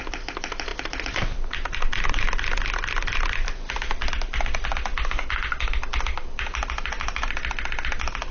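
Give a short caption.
Typing on a TKD Cycle7 Void Elf custom mechanical keyboard with lubed SP Star Meteor Orange switches, an aluminium plate and PBT keycaps. It is a dense stream of keystrokes in runs.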